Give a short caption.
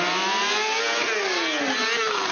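Stunt motorcycle engine revving hard as the bike is ridden past.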